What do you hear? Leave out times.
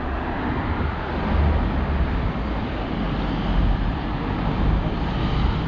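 Road traffic: cars driving past in a steady run of passing-vehicle noise.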